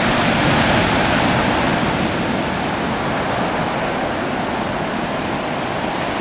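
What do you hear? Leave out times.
Ocean surf washing onto a beach, swelling and easing as waves come in.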